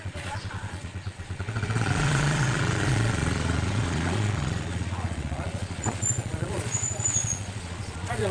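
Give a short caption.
A small motorcycle engine idling with a fast, steady low putter.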